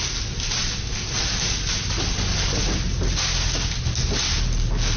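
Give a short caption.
Plastic flower sleeves crinkling and rustling as wrapped bouquets are lifted from a cardboard box and handled, with several louder crackles, over a low steady hum.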